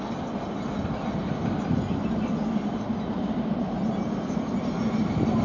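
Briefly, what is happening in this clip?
Jet engines of a Boeing 737 airliner on the runway, a steady rumble heard from a distance that slowly grows louder.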